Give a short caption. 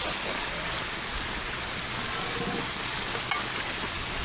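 Lamb syrne stew sizzling and simmering in a kazan, a steady hiss.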